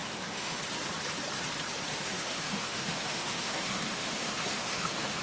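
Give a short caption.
Water from a small mountain spring trickling and splashing down over rocks as a little waterfall, a steady rushing hiss.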